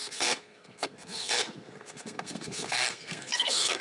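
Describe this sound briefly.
Cordless impact driver driving wood screws into a pine rail in a string of short, loud bursts.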